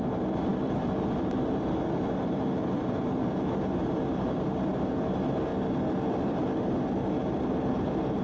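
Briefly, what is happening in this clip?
Steady jet airliner cabin noise in the climb after takeoff: engine drone and rushing airflow, with a few constant hum tones running through it.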